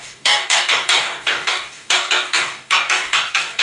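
Chalk writing on a blackboard: a quick run of sharp taps and short scrapes, about five a second, as characters are written, with a brief pause about two seconds in.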